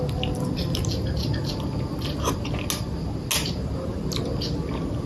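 A person eating ramen noodles with chopsticks: soft chewing and small scattered mouth clicks, with one sharper click about three seconds in, over a low steady hum.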